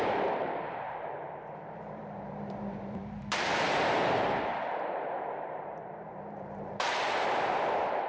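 Gunshots echoing in an indoor shooting range: three sharp reports a few seconds apart, the last two about two seconds apart, each followed by a long reverberant tail, with the tail of another shot fading at the start.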